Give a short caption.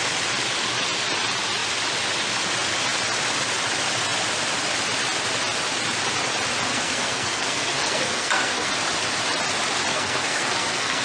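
Water pouring in several streams from spouts and pipes down a rock face, a steady splashing rush.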